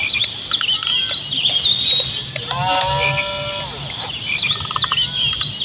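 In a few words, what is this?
animal call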